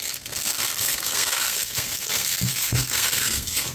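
Empty foil trading-card pack wrappers crinkling and being crumpled by hand, with two short knocks close together about three seconds in.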